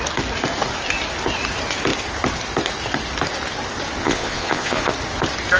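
Pileated woodpecker pecking at the bark of a large tree trunk: single sharp knocks at an uneven pace, about two or three a second, not a continuous drumroll.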